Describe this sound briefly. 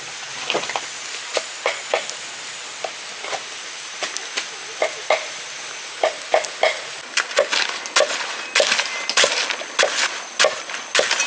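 Machete chopping a bundle of taro stems on a wooden log block.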